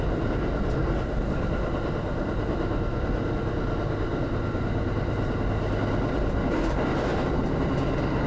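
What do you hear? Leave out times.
Electric train running at speed, heard from inside its rear cab.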